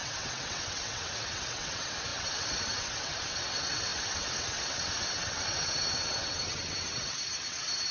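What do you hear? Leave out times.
Lycoming T55-L-7C turboshaft engine spooling up.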